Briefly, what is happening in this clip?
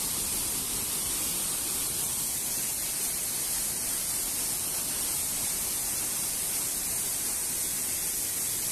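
Davis Falls (Devi's Fall) waterfall.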